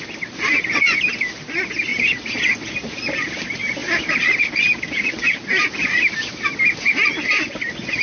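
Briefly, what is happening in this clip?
Farm fowl honking and calling without a break, with a few sharp clicks scattered through.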